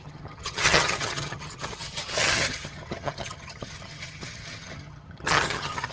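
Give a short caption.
Rustling, scraping and crinkling handling noise as a handheld phone camera is shifted about and paper food packaging is moved in a lap.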